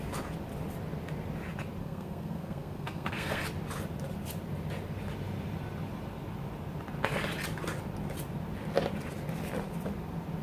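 Glossy pages of a thick photo book being turned by hand: a soft paper swish and rustle four times, roughly every four seconds, with a few lighter paper ticks between. A faint steady low hum runs underneath.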